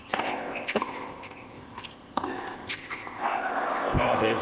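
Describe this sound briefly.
Tennis stadium between points: a few sharp, separate knocks of a tennis ball bounced on a hard court.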